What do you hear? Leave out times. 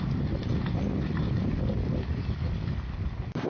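Outdoor wind noise on the microphone, a low rumble, with the background changing abruptly at the shot cuts.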